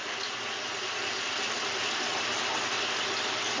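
Steaks frying in a hot pan: a steady sizzle that grows slightly louder.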